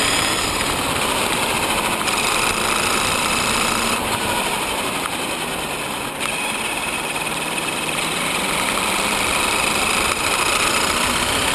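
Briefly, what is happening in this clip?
Traxxas Summit RC truck's electric motor and drivetrain whining, rising and falling in pitch several times with the throttle, over steady tyre rumble on asphalt.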